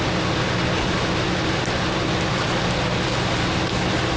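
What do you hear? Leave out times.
Scattered light clicks and knocks of household items being shifted and handled by hand, over a steady low hum.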